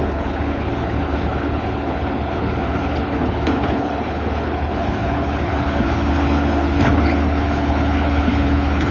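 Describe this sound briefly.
Kobelco SK120-1 excavator's diesel engine running steadily as it loads a dump truck, with a hydraulic whine that shifts in pitch and about half a dozen sharp knocks scattered through it.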